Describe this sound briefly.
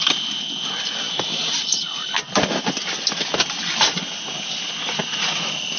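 Scattered clicks, light knocks and rustling from handling a freshly caught burbot and fishing gear.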